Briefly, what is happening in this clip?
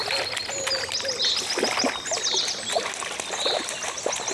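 Water splashing as a hooked char fights at the surface of the pond, with sharp clicks and several short bursts of rapid clicking. Birds chirp now and then.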